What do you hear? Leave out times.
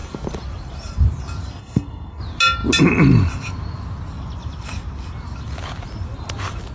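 Stainless steel trampoline anchor pegs clinking together as they are handled and fitted into their sleeve.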